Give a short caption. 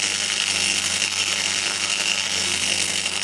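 Hobart Beta-Wave BW 320 AC/DC TIG welder humming at rest.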